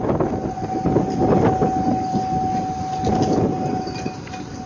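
Large dredging ship working close by: a steady whine held on one pitch over rumbling machinery noise.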